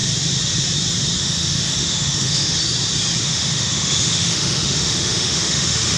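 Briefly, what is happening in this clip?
Steady outdoor background noise: a constant low rumble under an even high hiss, with no distinct calls or impacts.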